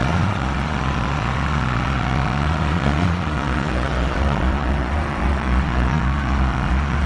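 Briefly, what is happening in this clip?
Diesel engines of a volumetric concrete mixer truck and a concrete pump truck running steadily while concrete is mixed and pumped, a continuous low hum.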